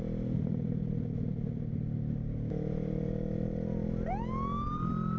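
Sport motorcycle engine running hard at speed, its note shifting once about halfway through. About four seconds in, a police siren starts up behind it with a fast rising wail that keeps climbing slowly.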